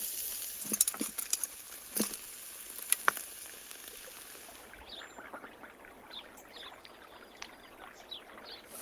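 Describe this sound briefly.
Fire-heated stones sizzling and hissing against raw lamb and vegetables as they start to cook them, with scattered sharp clicks.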